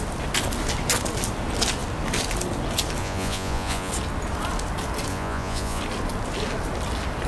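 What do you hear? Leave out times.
Indistinct chatter of people some way off over a steady low background rumble, with scattered light clicks.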